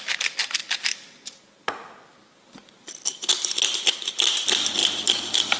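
Hand-twisted salt and pepper grinder grinding: a fast run of fine ratchet clicks, stopping about a second in and starting again after a pause of about two seconds.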